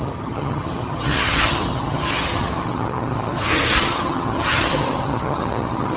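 Wooden practice sword (bokken) swung through the air in cuts: four short swishes a second or two apart.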